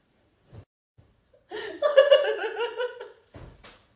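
A person laughing hard in a run of pitched bursts, starting about one and a half seconds in. A couple of short knocks follow near the end.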